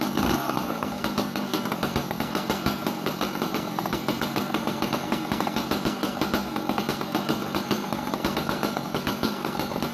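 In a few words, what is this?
go-kart engine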